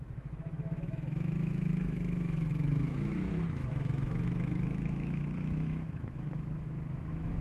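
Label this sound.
vehicle engine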